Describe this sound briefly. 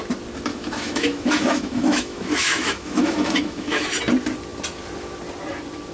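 Handling noise as a metal-cased power inverter is turned over in the hands.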